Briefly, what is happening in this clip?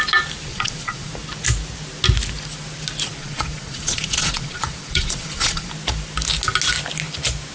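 Clear slime being pressed and kneaded by hand with broken lipsticks mixed in.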